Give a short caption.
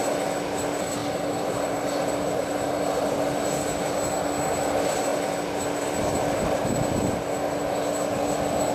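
Aircraft engines running at an airport.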